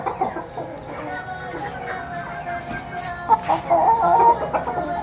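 Chickens clucking in short, repeated calls that grow louder about three and a half seconds in.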